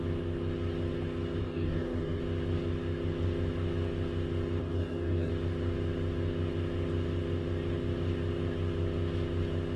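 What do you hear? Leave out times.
Tour boat's engine running steadily, a constant low hum at an even pitch with no change in speed.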